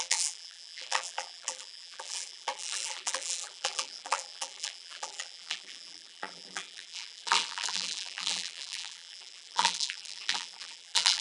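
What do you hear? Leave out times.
A steel spoon scraping and clinking against a stainless steel bowl and plate while puffed rice is mixed, giving many sharp metallic clinks.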